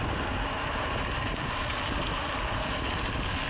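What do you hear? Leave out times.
Wind rushing and buffeting over the microphone of a handlebar-mounted camera on a mountain bike moving at speed down a paved road, a steady, loud rumble.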